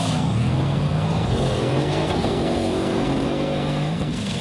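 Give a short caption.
Race car engine revving hard, its pitch rising and falling over and over.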